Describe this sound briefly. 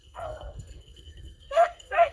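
A pack of beagles baying as they run a rabbit.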